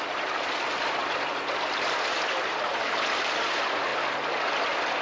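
Steady rush of water and wind noise from a motor launch under way, with the low, steady hum of its outboard engine underneath.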